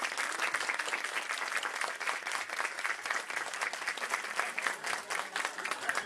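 Audience applauding, many hands clapping thickly and steadily.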